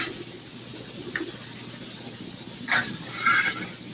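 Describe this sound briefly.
A few faint, separate clicks of a computer mouse as a drawing is opened and zoomed on screen.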